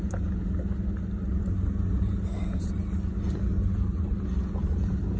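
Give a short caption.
Vehicle engine and tyres droning steadily on a woods trail, with a few faint knocks and rattles.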